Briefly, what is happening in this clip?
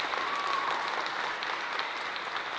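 Wedding guests applauding steadily, greeting the couple's kiss just after they are pronounced man and wife.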